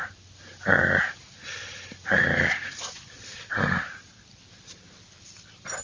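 Great Pyrenees puppy barking, four short barks about a second and a bit apart.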